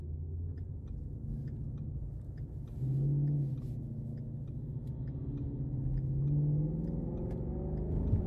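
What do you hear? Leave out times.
Ford Mustang engine heard from inside the cabin, idling steadily at a stop.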